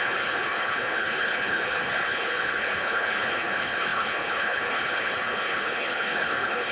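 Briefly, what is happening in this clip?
Handheld craft heat embossing gun blowing hot air steadily, melting black embossing powder on a canvas tag. It is a constant whirring fan-and-air noise that doesn't change.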